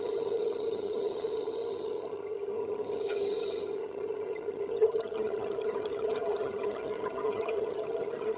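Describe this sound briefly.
Muffled underwater sound recorded through a dive camera's waterproof housing.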